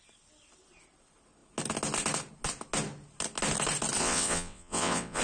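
A packet of small Diwali firecrackers going off, lit by the burning matchstick line: dense rapid cracking starts about two seconds in and comes in several loud bursts with short gaps.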